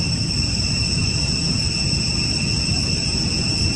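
Steady chorus of insects in the trees, several high-pitched buzzing tones held without a break, over a continuous low rumbling noise.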